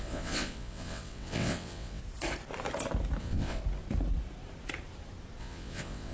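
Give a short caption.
A metal fork mixing mashed potato in a glass bowl.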